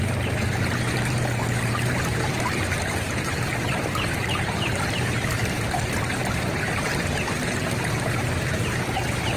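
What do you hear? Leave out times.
Shallow creek water flowing steadily over and around stones, a constant burble full of small trickles and splashes.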